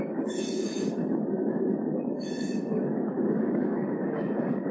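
Express train's passenger coaches running on the rails, heard from an open coach doorway: a dense, steady running rumble, with a high-pitched wheel squeal rising over it twice, about half a second in and again around the middle.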